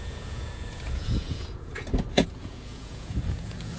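Power sunshade of a 2019 Toyota Camry XLE's panoramic roof retracting, its electric motor giving a faint steady whine that stops about a second in. Two sharp clicks follow a little past halfway.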